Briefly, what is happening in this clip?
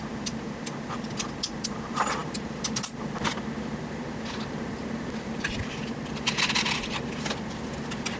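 Small brass padlock and its keys being handled: scattered clicks, key jangles and crinkles of a clear plastic bag over a steady low hum.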